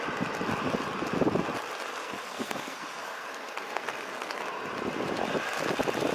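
Airbus A320-family airliner's twin jet engines running up for a takeoff on a rain-soaked runway: a steady loud rushing noise, with irregular low gusts buffeting the microphone, strongest about a second in and again near the end.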